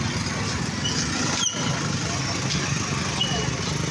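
Scooter engine running close by amid street noise and voices, with a brief sharp sound about one and a half seconds in.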